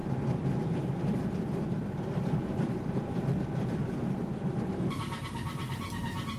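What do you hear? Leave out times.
Shredder and conveyor line processing shredded refuse-derived fuel, running with a loud, steady machine noise.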